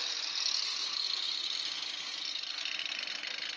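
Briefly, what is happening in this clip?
Angle grinder with a 125 mm diamond blade grinding a chamfer along the edge of a granite worktop: a harsh, steady grinding noise.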